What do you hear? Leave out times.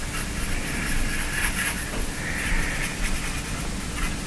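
Paintbrush rubbing acrylic paint onto a hardboard panel in short strokes.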